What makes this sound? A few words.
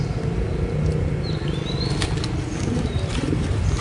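leaf litter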